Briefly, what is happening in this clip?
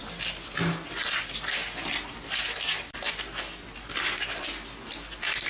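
Clear glitter slime being kneaded and squeezed by hand, making dense, irregular wet crackles and squelches.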